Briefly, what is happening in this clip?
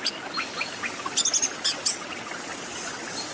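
White-rumped shama (murai batu) singing.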